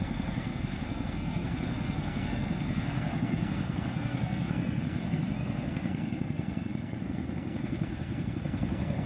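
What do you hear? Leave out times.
Tandem-rotor CH-47 Chinook helicopter flying low and hovering over water: a loud, steady, rapid rotor chop with a thin high turbine whine above it.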